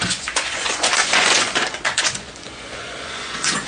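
Plastic packaging of a bacon pack crinkling and rustling as gloved hands handle it, in irregular bursts, loudest about a second in.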